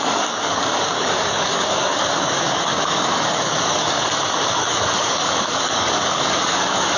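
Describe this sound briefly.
Steady rushing of a waterfall and its stream.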